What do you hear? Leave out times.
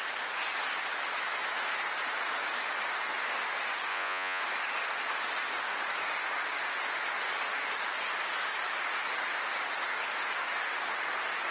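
Audience applauding.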